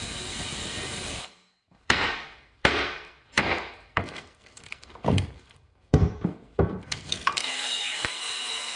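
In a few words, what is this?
circular saw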